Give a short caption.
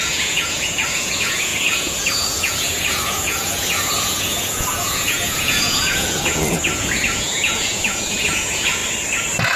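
Steady insect buzz and bird chirping, broken by sharp knocks of a steel cleaver chopping peeled potatoes on a wooden chopping board.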